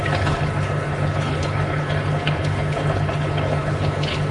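Steady whirring hum of a kitchen appliance fan, with a few light taps of wooden chopsticks moving beef ribs in a stainless steel wok of simmering water.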